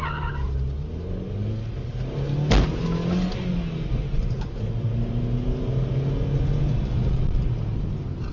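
Car engine pulling away and accelerating, its pitch climbing and dropping in steps as it changes gear, with one sharp knock about two and a half seconds in. The sound cuts off suddenly near the end.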